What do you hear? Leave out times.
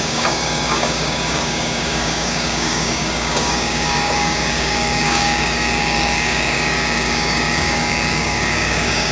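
Corded electric dog grooming clippers running steadily, a constant buzz as they shave the dog's coat.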